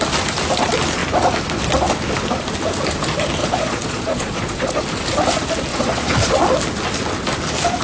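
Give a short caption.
Guinea pigs eating hay: a run of faint crunches, rustles and small clicks from chewing and pulling at the dry stalks.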